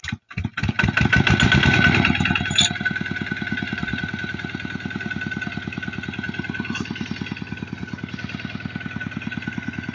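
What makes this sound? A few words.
tractor engine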